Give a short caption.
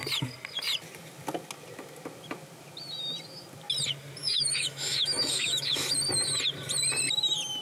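Kestrels calling in the nest.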